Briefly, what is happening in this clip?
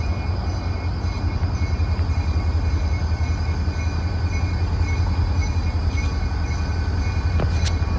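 Steady low rumble of an approaching train.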